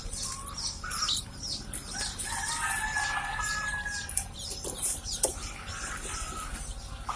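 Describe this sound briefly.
A crowd of young desi chicks peeping continuously, many short high-pitched cheeps overlapping, with some longer drawn calls among them.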